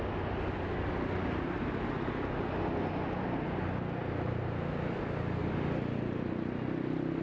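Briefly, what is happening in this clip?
Boeing 737-500 twin-jet at takeoff thrust, accelerating down the runway on its takeoff roll: loud, steady jet engine noise from its CFM56-3 turbofans.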